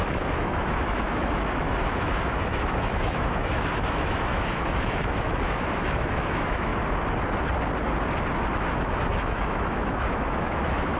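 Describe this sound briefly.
Loud, steady wind noise buffeting the microphone of a camera on a moving bicycle: an unbroken rush of air, heaviest in the deep end.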